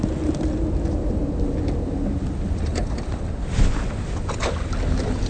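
Wind buffeting the microphone over a steady low motor hum, with a single knock about three and a half seconds in.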